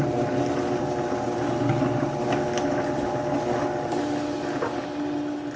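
Countertop blender switched on, its motor running at a steady high speed as it purees fresh cilantro chutney ingredients toward a paste.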